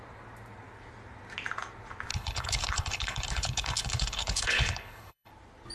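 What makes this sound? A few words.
cosmetic jar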